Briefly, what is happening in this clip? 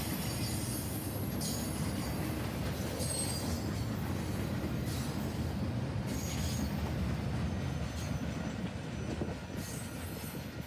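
Double-stack intermodal freight cars rolling past: steady rumble of wheels on the rails with high metallic wheel squeals and clacks.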